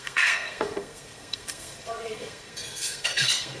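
Clatter of dishes and cutlery, with two sharp knocks in the first second and more clinking near the end.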